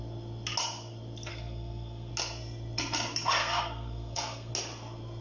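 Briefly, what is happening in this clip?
Kitchenware clinking: a metal mesh strainer and a glass jar knocking against a frying pan while canned nata de coco drains.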